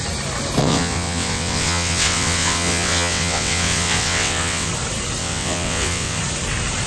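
Tap water running hard into a stainless steel sink and splashing over soybean sprouts as they are rinsed by hand, with a short knock about a second in.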